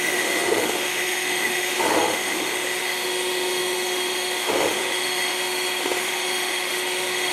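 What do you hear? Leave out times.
Handheld electric beater running at a steady speed, whipping cream in a bowl.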